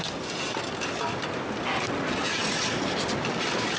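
Scattered sharp clicks and knocks of firework mortar tubes and rack gear being handled, about six in all. A rushing hiss rises about one and a half seconds in and stays until near the end.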